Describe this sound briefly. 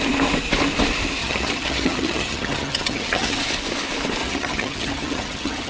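Rear freehub of an Industry Nine wheel buzzing as the mountain bike coasts along a leaf-covered dirt trail, its pitch gliding up and down with speed.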